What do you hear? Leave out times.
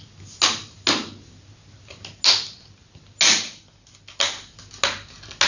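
Plastic screen bezel of a Dell laptop being pressed back onto the display lid, its clips snapping into place in a long irregular series of sharp clicks, some coming in quick clusters.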